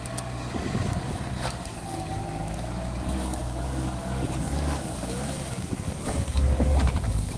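Suzuki Jimny 4x4's four-cylinder petrol engine pulling the vehicle up a rough slope off-road, getting louder as it passes close by, loudest near the end and then falling away. Scattered sharp clicks of stones under the tyres.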